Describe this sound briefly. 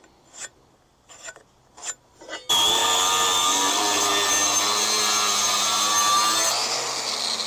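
Angle grinder cutting through a steel post-anchor bracket to split it in half: a few clicks.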